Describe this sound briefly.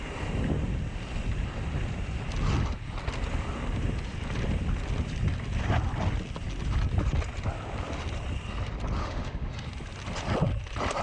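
Wind buffeting the microphone of a mountain bike riding fast down a flow trail, over a steady rumble of tyres on the trail. Scattered knocks from bumps come through all along.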